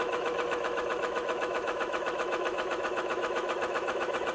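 AEA 480-bar (7,000 PSI) oil-free PCP air compressor running, a steady fast even chatter with a constant hum, pumping an airgun air cartridge up toward 5,000 PSI.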